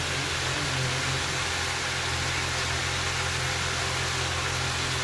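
Steady kitchen background: an even hiss with a low hum under it.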